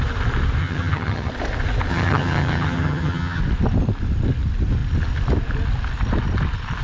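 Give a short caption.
Wind buffeting the microphone and mountain bike tyres rumbling over a dirt trail as the bike rolls at speed.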